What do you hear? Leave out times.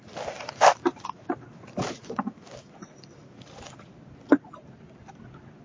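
Handling noise from a spinning rod and reel held close.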